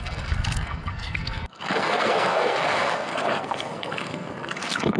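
Sea water sloshing and splashing against a camera held at the surface. About one and a half seconds in, the low rumble cuts out suddenly and a dense, even hiss takes over as the camera dips into the water, with splashes again near the end.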